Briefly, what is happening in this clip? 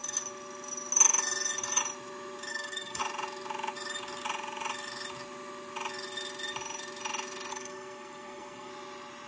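Xhorse Condor XC-009 key cutting machine's motor-driven cutter wheel cutting a brass Sargent key blank: a loud, ringing screech broken by a few short gaps.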